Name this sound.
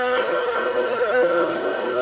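guitar feedback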